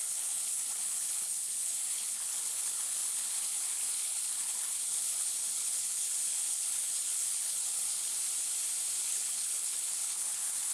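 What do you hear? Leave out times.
Steady, loud hiss from a 2 kW IPG fiber laser cutting machine.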